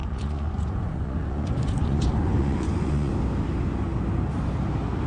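Steady low rumble of wind buffeting the microphone, with a few faint small clicks from the hard-plastic minnow lure and its treble hooks being handled.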